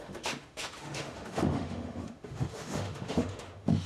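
Household objects and boxes being pulled about and knocked together while rummaging through storage shelves: a run of irregular knocks, scrapes and clatters, the sharpest knock near the end.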